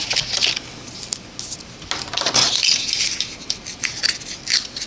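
Hands handling cardstock and paper, with irregular rustles and small crackles, as the backing is worked off a strip of double-sided score tape.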